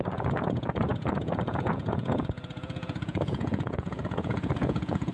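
Engine of a small wooden fishing boat running steadily under way at sea, with water rushing and splashing along the hull. The sound dips briefly a little under two and a half seconds in.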